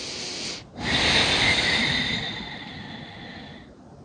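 A woman breathing slowly and deeply close to a headset microphone. There are two long breaths with a short gap between them; the second is louder and fades out near the end.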